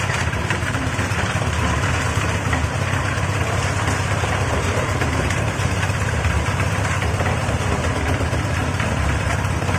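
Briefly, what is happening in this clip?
Engine-driven portable drum concrete mixer running steadily, its small engine going at a constant speed without a break.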